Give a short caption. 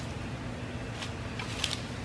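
Hands tossing and spreading leafy salad greens and chopped lettuce on a metal baking sheet: soft rustling and light crackling of leaves in scattered bursts.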